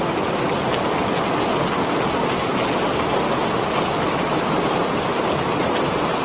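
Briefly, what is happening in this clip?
Heavy rain falling steadily, an even hiss of splashing drops with no pauses or changes.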